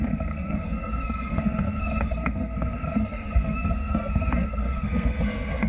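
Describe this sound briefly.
Pierce tiller ladder truck under way, heard from the open tiller cab: a heavy rumble of engine and road with wind on the microphone and scattered rattles. A steady high whine holds.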